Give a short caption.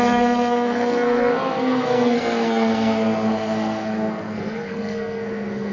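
Several racing cars' engines, heard from trackside.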